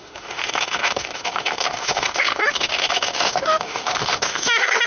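A cardboard shipping box being torn open by hand: packing tape and cardboard flaps ripping, with many quick scratchy crackles and a few short squeaks.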